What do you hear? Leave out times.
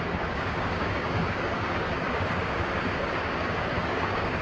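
A small waterfall on a rocky stream, water spilling over stones into a pool.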